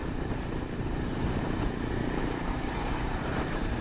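Motorcycle cruising at highway speed, heard from the rider's seat: a steady engine drone mixed with a low wind rumble.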